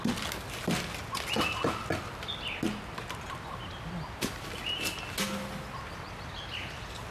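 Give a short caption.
Blows of a blade chopping into a tree trunk.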